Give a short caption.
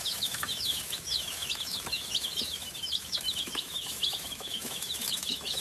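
A brood of baby chicks peeping non-stop: many short, high-pitched peeps overlapping one another.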